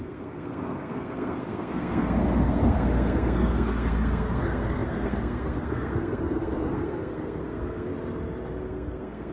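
A motor vehicle passing on the road: a deep rumble that swells about two seconds in and slowly fades away.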